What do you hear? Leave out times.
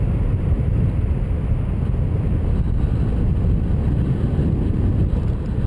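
Wind rushing over the microphone of a bike-mounted camera, mixed with road noise from a bicycle ride in city traffic.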